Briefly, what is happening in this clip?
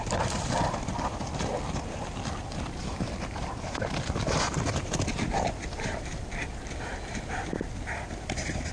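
Footfalls crunching in snow, in irregular flurries of short, soft steps.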